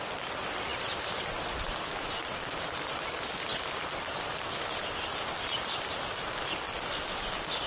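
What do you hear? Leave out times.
Steady, even hiss and patter of water, with no pauses.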